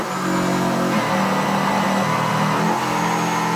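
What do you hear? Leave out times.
Black & Decker jigsaw running steadily as it cuts across a 25 mm thick wooden benchtop.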